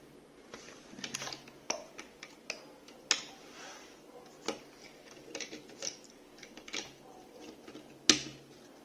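Small plastic parts of a Beyblade launcher being handled and fitted together: scattered light clicks and taps, the loudest near the end.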